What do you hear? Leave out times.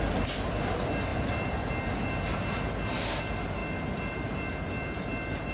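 Slow Union Pacific freight of empty well cars rolling past, hauled by EMD SD70-series diesel locomotives.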